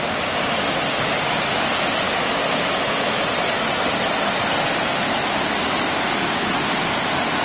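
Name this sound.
river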